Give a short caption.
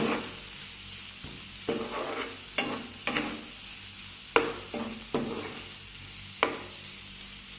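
Metal spoon scraping and knocking against the pan as a kachki fish chorchori is stirred, over a steady frying sizzle.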